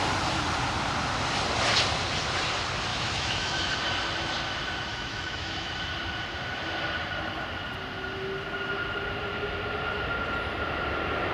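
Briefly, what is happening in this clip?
Airbus A330-243 airliner's Rolls-Royce Trent 700 turbofan engines on landing approach: a jet whine that builds steadily to its loudest as the plane passes low over the runway, its tones sliding slowly down.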